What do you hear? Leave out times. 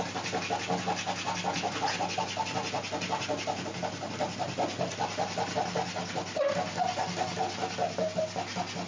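Eraser rubbing quickly back and forth over drawing paper in a fast, steady run of scrubbing strokes, rubbing out the pencil marks under an inked drawing.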